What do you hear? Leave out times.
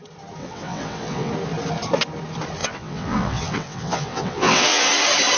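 Benchtop table saw, its blade tilted to 30 degrees, ripping a bevel along a narrow strip of wood fed with a push stick.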